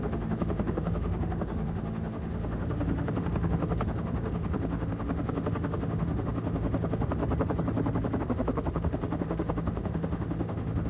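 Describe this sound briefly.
Bell UH-1 Huey helicopter in flight: the main rotor beats rapidly over the steady run of the turbine, heard loud from inside the cabin.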